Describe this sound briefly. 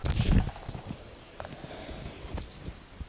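Short rustles and clicks of handling and clothing movement close to the microphone.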